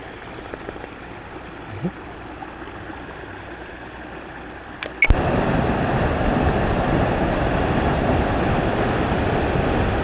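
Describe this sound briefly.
Rushing water of a mountain waterfall and fast creek: a steady, even rush.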